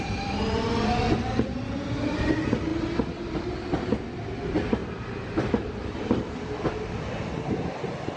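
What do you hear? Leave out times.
Red Copenhagen S-train electric multiple unit moving off along the platform.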